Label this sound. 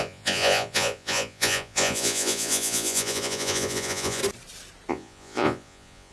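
hand file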